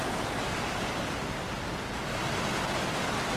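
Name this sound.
wind and water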